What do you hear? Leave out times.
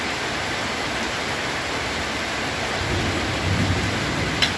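Steady, even hiss of noise with no distinct pattern, like rain falling.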